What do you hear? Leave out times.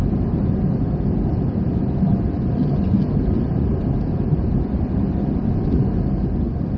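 Steady low rumble of airliner cabin noise inside an Airbus A321, the even drone of engines and airflow with no change in level.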